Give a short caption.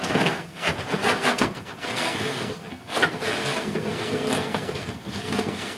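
A tool repeatedly scraping across the wooden floor of a chicken coop as it is scraped clean, in irregular strokes.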